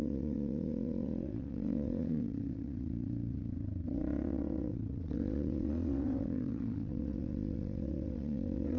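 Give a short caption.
Yamaha Raptor 700R ATV's single-cylinder four-stroke engine running on a dirt trail, its pitch rising and falling again and again as the throttle is opened and closed. A few brief clattering knocks come through as the machine goes over bumps.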